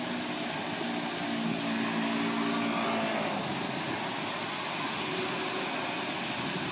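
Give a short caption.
Steady city road traffic at a bus junction, with buses and cars passing.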